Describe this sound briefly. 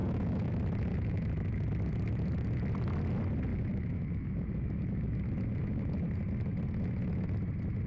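Motorcycle engine running at road speed, its pitch rising and falling with the throttle, with steady wind noise over the microphone.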